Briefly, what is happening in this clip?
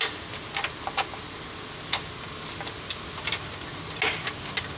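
Scattered clicks and knocks of metal and plastic parts as a graphics card and its bracket are handled and fitted into a steel desktop computer case.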